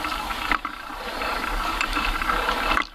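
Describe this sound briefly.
Mountain bike riding down a forest trail covered in leaves: tyres rolling over dirt and dry leaves, with many short rattles and knocks from the bike over bumps, under a low rumble of wind on the microphone.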